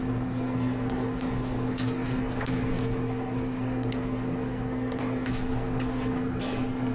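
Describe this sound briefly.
Irregular, scattered clicks of a computer mouse and keyboard under a steady low hum.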